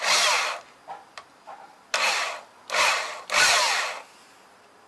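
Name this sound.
power drill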